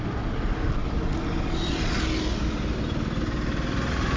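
Loud, steady motor-vehicle noise on a road, with a vehicle passing about two seconds in.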